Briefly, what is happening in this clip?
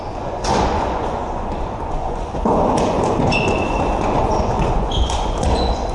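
Floorball play: several sharp clacks of sticks against the plastic ball.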